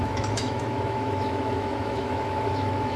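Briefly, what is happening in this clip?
Steady machine hum with a constant high whine, broken by a few light metal clinks.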